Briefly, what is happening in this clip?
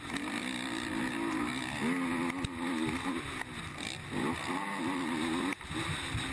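Racing quad engines at full race pace on a dirt track, heard on board. The engine note keeps rising and falling as the quad accelerates and backs off through corners and straights, with short knocks from the ruts.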